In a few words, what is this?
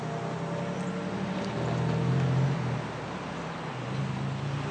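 engine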